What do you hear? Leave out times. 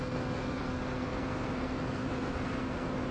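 Onboard sound of a Formula Vee racing car's 1200cc Volkswagen air-cooled flat-four engine running steadily over a loud rushing noise.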